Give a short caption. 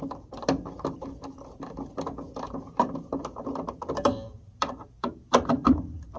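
Hand screwdriver ratcheting as it tightens the mounting screw of a furnace pressure switch.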